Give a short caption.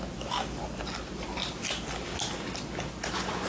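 Close-up eating sounds: biting into and chewing crispy fried food, likely an onion ring, heard as soft irregular crunches and mouth clicks.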